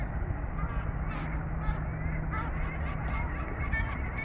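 Ducks and geese calling: many short quacks and honks scattered through, over a low steady rumble.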